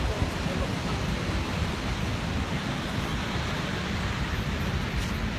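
Steady rush of Victoria Falls running at low water, with wind buffeting the microphone.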